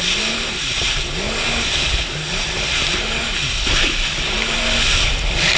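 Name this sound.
jet ski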